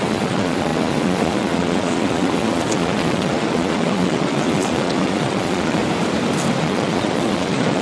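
Steady rushing of a stream's running water, even throughout, with a few faint ticks over it; it cuts off abruptly near the end.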